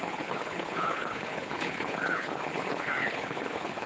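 Rain falling in a steady patter of many small drops, with three brief high chirps.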